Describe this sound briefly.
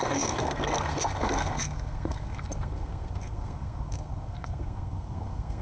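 A northern pike splashing in an ice-fishing hole and slapping on the ice as it is hauled out.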